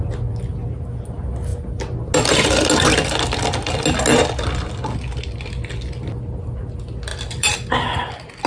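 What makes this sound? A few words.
ice in glass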